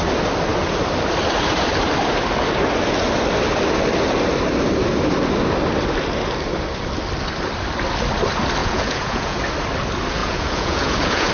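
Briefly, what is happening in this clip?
Ocean surf washing and breaking against jetty rocks, with wind buffeting the microphone.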